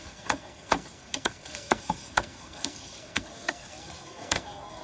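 Heavy machete-style knife chopping through tuna into a round wooden chopping block: a string of sharp chops, about two a second, unevenly spaced.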